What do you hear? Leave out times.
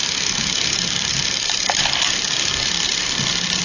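Panasonic SX65 Walkman cassette mechanism running with a steady faint whir: the newly fitted drive belt is turning the tape transport.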